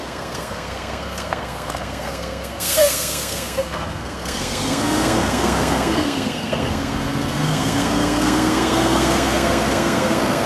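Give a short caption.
Mack LE garbage truck's diesel engine idling.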